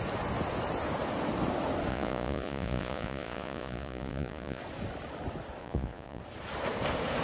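Ocean surf washing onto a beach, with wind buffeting the microphone. A wave breaks close by near the end, the loudest moment.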